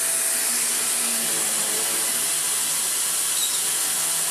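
Shark Speed Lift-Away NV680 upright vacuum cleaner running steadily on a test run after repair and reassembly: a steady, high, airy rush with a faint steady whine.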